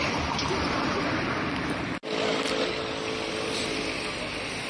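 City street traffic: steady engine and tyre noise of passing cars, cutting out for an instant about two seconds in, then louder for a moment as a car goes by.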